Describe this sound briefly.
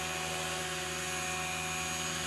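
Electric SAB Goblin 500 RC helicopter in flight.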